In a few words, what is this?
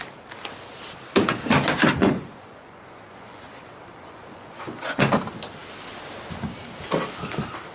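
cricket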